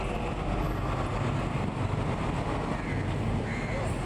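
Road traffic: a bus and cars passing, with a steady, loud low engine rumble.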